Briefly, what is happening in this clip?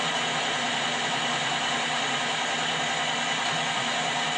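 Metal lathe running steadily while screw-cutting a thread, its motor and gear train making a continuous whirring hum.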